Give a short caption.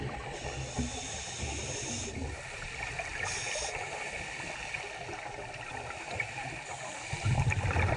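Scuba diver breathing through a regulator, heard through the underwater camera housing.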